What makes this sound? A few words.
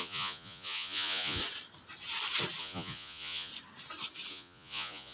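diaper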